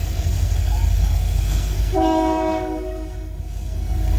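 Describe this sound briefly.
Union Pacific diesel freight locomotive's air horn sounding the grade-crossing signal.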